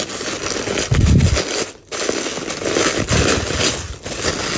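Tissue paper rustling and crinkling as a wrapped gift is unpacked from a box by hand, with a dull bump about a second in.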